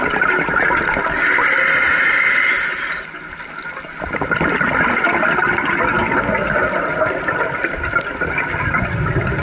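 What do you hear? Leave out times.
A scuba diver breathing through a Mares regulator underwater, recorded close up. Three slow breaths.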